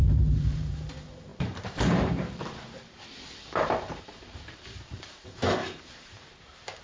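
Kitchen handling sounds: a fridge door shutting with a thud about one and a half seconds in, then a few separate knocks and clatters as an egg box and a frying pan are set down on the worktop and a ceramic hob, with a short sharp click near the end.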